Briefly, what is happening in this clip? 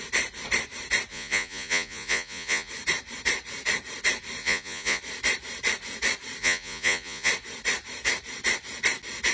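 Kapalbhati breathing: a couple of long, slow breaths.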